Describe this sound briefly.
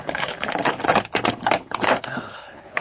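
Clear plastic packaging bag crinkling and crackling in quick, irregular bursts as a plastic action figure is pulled out of it.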